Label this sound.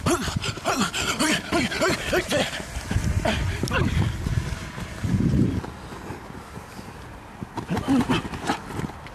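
voice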